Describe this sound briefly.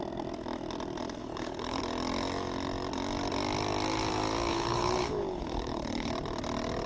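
Pit bike engine running close up while riding, its pitch climbing as it accelerates and dropping back several times.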